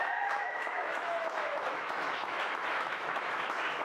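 Audience applauding, a dense steady clatter of many hands. A single voice rises over the applause in the first two seconds.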